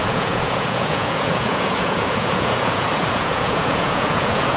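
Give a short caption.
River water rushing and splashing in a steady, unbroken flow.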